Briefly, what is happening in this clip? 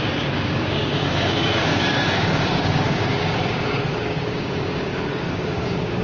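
Motorcycle engine running steadily at low road speed, heard from the rider's seat.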